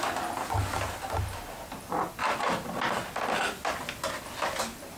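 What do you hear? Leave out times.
Plastic body shell of a 1:10 scale RC crawler being handled and lowered onto its chassis.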